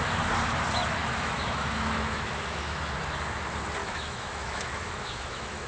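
Honeybees from a freshly opened package buzzing around the box in a steady hum that eases off slightly, with faint bird chirps behind it.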